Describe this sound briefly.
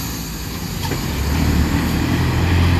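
City bus diesel engines running as buses pull out and drive past.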